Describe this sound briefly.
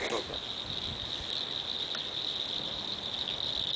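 Crickets chirring steadily.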